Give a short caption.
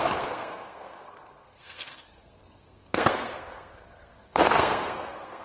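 A 19-shot consumer fireworks cake (PTF2533 Blue Explosion) firing shot after shot into the air.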